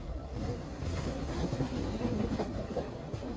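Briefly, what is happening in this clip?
New York City subway train running past.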